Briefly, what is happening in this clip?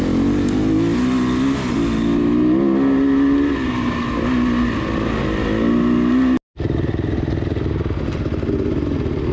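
Dirt bike engine heard from on the bike, its note rising in pitch and dropping back again and again as it accelerates and shifts along a rough trail.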